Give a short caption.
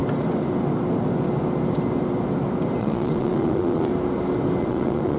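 Steady workshop background noise with a low hum.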